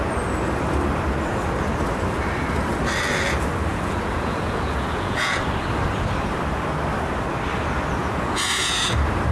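Crow cawing four times: one caw about a third of the way in, a short one near the middle, then two in quick succession near the end.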